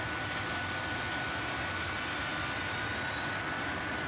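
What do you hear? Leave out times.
Jet engines of a three-jet Mack show truck idling with a steady high whistle over a broad rush.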